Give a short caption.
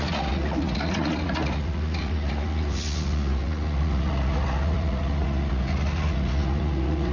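Tracked mini excavator's diesel engine running steadily under load, with the hydraulics whining as the arm and bucket move.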